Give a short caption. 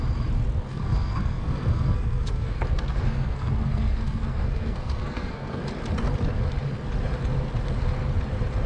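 Steady wind rumble on a bicycle-mounted action camera's microphone with tyre and road noise from riding.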